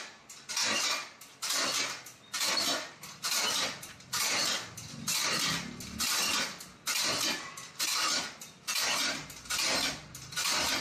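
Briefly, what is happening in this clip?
Homemade four-row rice transplanter worked by hand.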